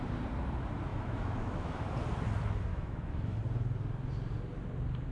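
Road traffic: a motor vehicle's engine running close by over a steady rush of road noise, the engine hum swelling about two seconds in and again near four seconds.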